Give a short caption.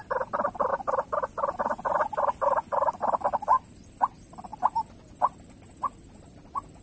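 White-breasted waterhen (ruak-ruak) calls.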